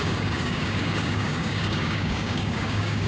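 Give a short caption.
Steady supermarket background noise.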